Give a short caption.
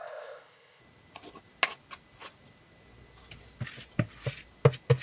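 Metal spoon scraping and tapping cake batter out of a plastic mixing bowl into a bundt pan.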